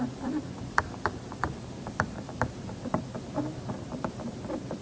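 A pen tapping and scratching on the surface of an interactive whiteboard while a heading is written: a string of light, irregularly spaced clicks.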